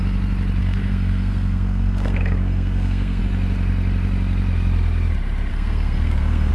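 Yamaha R1 (RN12) inline-four engine running at low revs as the bike rides slowly through a left turn, heard from the rider's seat. Its note changes about four and a half seconds in.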